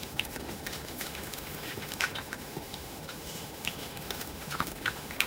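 A cat chewing dry kibble: faint, irregular small crunches and clicks, coming thicker and louder in the second half.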